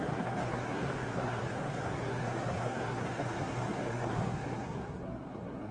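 Steady rushing noise without any clear pitch or rhythm, which drops away about four and a half seconds in.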